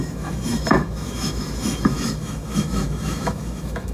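A wedge of floral foam rubbing against a ceramic teapot's rim as it is pressed down into it, a snug fit, with two sharp knocks, one at the start and a louder one just under a second in.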